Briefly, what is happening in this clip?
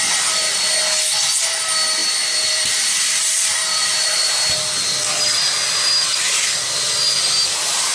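Cheap ash vacuum cleaner running with a steady high whine while picking up rubbish off the carpet through a long pipe and crevice tool, with scattered sharp clicks.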